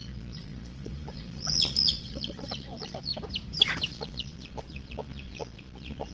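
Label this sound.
rooster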